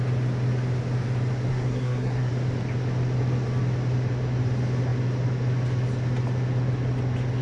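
Meitetsu 100 series electric train standing at a platform, its onboard equipment giving a steady low hum over a hiss of machinery noise.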